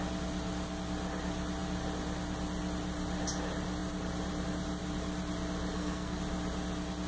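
Low, steady mains hum with faint hiss from an idling Gorilla GG110 solid-state guitar amplifier, with no notes played. There is one faint tick about three and a half seconds in.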